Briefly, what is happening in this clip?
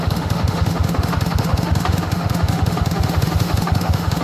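Engine of a truck-mounted mobile rice mill running steadily with a fast, even chugging beat, driving the milling machine.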